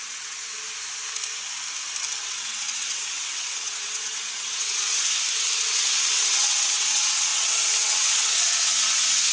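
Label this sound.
model train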